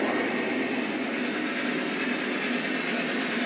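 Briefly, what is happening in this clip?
Lionel O-gauge model trains running on the layout track.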